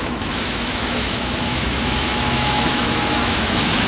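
Hand pump sprayer, pressurised beforehand, spraying a continuous mist of clay lube onto a truck's body panel: a steady hiss that starts about half a second in.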